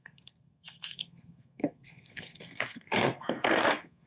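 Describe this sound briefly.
.380 ACP cartridges being pressed one at a time into a Glock 42 magazine fitted with a +2 extension: small clicks and scrapes of brass against the magazine lips and follower.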